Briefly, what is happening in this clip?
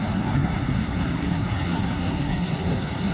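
Rice combine harvester's engine running steadily and loudly as the machine works its way down the field.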